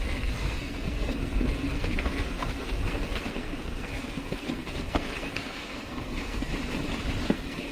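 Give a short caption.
A mountain bike rolling over a dry-leaf-covered dirt trail, heard from the rider's camera: tyre and trail noise with a steady whirring from the bike and scattered small clicks and rattles.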